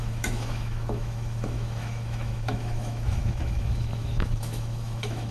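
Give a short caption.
Chicken pieces with onions cooking in their own released juices in a pan, sizzling gently, while a metal spoon stirs them and knocks against the pan in a few scattered sharp clicks.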